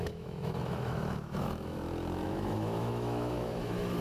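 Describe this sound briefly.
Pit bike engine at racing revs, its pitch climbing and falling again and again, with short breaks where the throttle is shut off.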